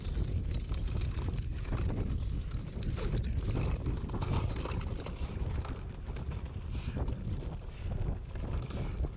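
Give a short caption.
Wind buffeting the microphone in a steady low rumble as a mountain bike descends a rough dirt trail, with frequent rattles and knocks from the bike jolting over the ground.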